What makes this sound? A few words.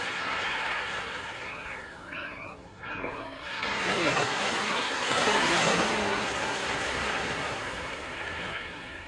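waves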